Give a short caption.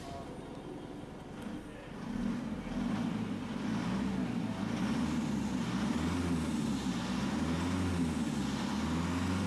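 2011 Mitsubishi Triton's 4D56 2.5-litre four-cylinder turbodiesel heard from inside the cab. It idles.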